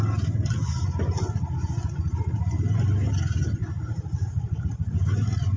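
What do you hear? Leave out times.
Motorcycle tricycle's engine running as it rides along, a fast steady pulsing that rises and eases a little with the throttle.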